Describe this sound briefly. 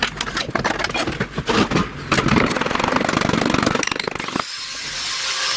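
Thin sheet metal being scraped and cut by hand along a scored outline, a dense run of clicks and rasping as the cut-out piece is worked free.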